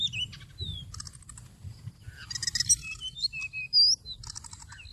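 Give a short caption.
Magpie-robin singing: varied whistles, chirps and short warbled phrases in bouts with brief pauses between them.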